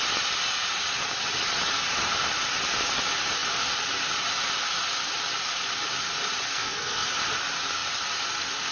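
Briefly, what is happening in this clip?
Cut taro and potato pieces sizzling in a frying pan of hot oil, a steady hiss that slowly dies down.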